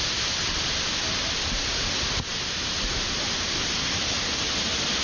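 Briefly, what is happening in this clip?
Steady, even rushing noise at a constant level, with a few soft low thumps.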